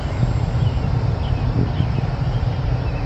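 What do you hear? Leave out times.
Steady low wind rumble on the microphone, with a few faint bird chirps over it.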